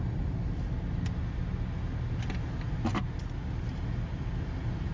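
Steady low rumble of idling truck engines, with a few short sharp clicks as the fan clutch solenoid's wiring plug is pushed back in.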